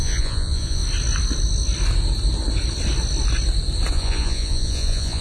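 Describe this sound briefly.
Insects calling in garden greenery.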